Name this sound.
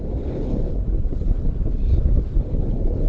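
wind noise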